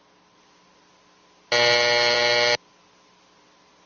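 An electric buzzer sounds once, a steady buzz lasting about a second, starting a little under two seconds in.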